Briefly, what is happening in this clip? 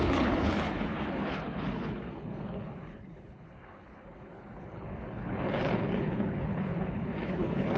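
F-15 Eagle fighter jet's twin turbofan engines passing low.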